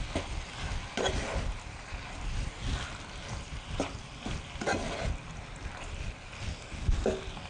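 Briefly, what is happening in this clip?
Wooden spoon stirring and tossing pasta stir-fry in a nonstick pan: soft scrapes and a few light knocks of the spoon on the pan.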